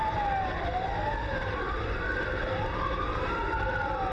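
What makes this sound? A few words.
siren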